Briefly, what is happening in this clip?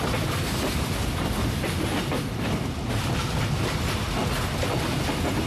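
Passenger coaches of a departing Vietnam Railways train rolling past close by, a steady heavy rumble with repeated knocks of the wheels over the rail joints.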